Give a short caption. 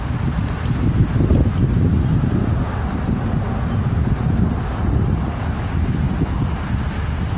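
Wind buffeting the microphone: an uneven, fluttering low rumble that rises and falls.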